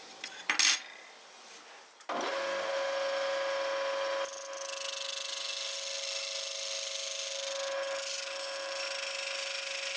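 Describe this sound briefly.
Rusty old tin snips cutting a thin metal strip.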